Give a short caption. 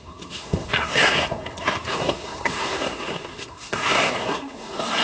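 Metal straight-edge scraping and swishing through wet cement slurry in several strokes as the slurry is spread over brick tiles to fill their joints.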